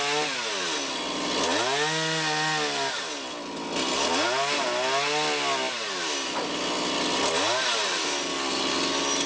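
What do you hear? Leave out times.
Chainsaw cutting trees.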